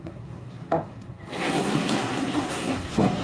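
A few light knocks, then a sliding glass office door rolling open along its track for about two seconds, with a thump near the end.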